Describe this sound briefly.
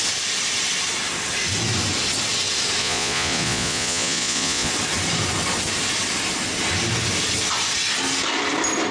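Fiber laser tube cutter's cutting head hissing steadily: the assist-gas jet blowing through the nozzle as the beam cuts a square steel tube.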